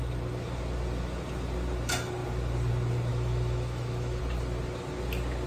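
Steady low mechanical hum of a kitchen appliance running. About two seconds in and again near the end there is a brief clink as hot pepper brine is ladled into glass canning jars.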